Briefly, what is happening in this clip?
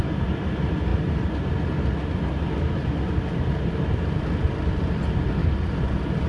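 Embraer EMB-120 Brasilia's twin turboprop engines and propellers droning steadily while the aircraft taxis, heard from inside the cabin.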